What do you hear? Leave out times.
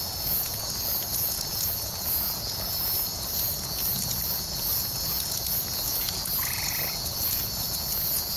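Wood bonfire crackling with scattered sharp pops, under a steady, rapidly pulsing high-pitched chorus of night insects.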